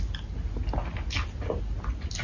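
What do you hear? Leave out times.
A person chewing and biting food close to the microphone, heard as faint mouth clicks and soft crunches.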